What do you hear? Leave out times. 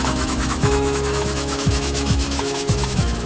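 Graphite pencil hatching on drawing paper.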